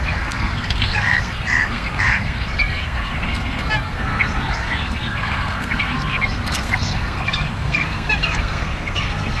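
Birds chirping and calling all around, many short overlapping calls, over a low steady rumble.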